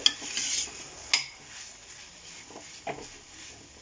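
Metal spatula scraping and clinking against a stainless steel kadai as a thick fried mushroom masala is stirred, in irregular strokes, with the sharpest clink right at the start.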